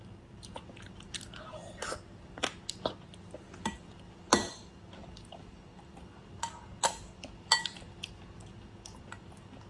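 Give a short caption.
Close-miked chewing and eating of a soft, sticky sea urchin and natto rice bowl, with frequent short clicks as a metal spoon stirs and scrapes in a glass bowl. A few louder mouthfuls stand out.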